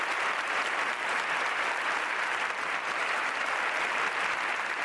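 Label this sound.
crowd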